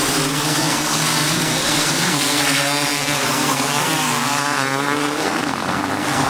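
A pack of dirt bike engines revving hard together as the riders pull away, several engines wavering up and down in pitch over one another; the sound cuts off suddenly at the end.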